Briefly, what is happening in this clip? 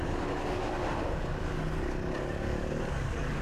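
Street traffic noise: a loud, steady low rumble of road vehicles.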